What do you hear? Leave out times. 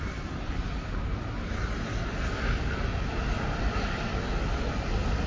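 City street ambience: a steady low rumble of passing traffic, with faint background voices.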